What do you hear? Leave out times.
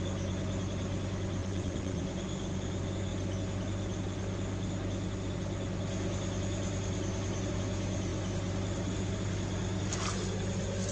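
A motor engine running steadily at idle, a loud, even hum.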